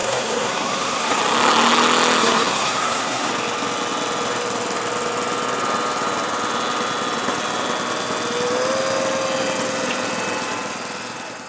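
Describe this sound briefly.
Small engine of a radio-controlled model floatplane droning steadily.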